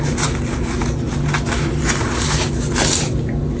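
Paper banknotes being handled and sorted by hand: a string of soft, crisp rustles and flicks of paper, over a low steady hum.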